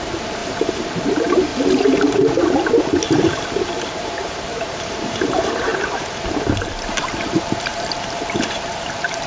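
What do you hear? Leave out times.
Underwater sound of waves surging over a shallow coral reef flat, heard through a camera housing.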